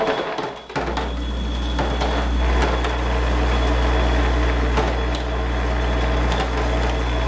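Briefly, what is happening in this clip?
A vibratory parts feeder for a centerless grinder is running, with a steady low hum under a constant rattle of steel pins jostling in the hopper and along the vibrating tray.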